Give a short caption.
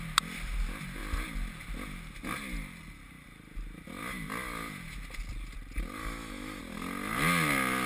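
Honda CRF250R's single-cylinder four-stroke motocross engine ridden hard on a rough dirt track, its pitch rising and falling again and again as the throttle is opened and closed through the turns and bumps. Now and then there are scrapes and knocks.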